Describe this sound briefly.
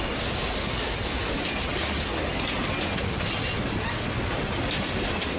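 Blue Train passenger coaches rolling past, wheels clicking over rail joints, with a steady rumble under the clicks.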